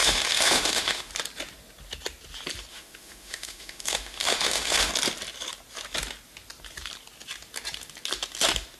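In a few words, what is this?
card pack wrapper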